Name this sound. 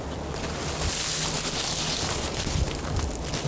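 footsteps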